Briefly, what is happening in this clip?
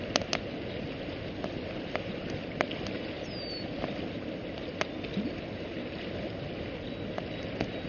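River water running steadily, with scattered sharp clicks and ticks over it.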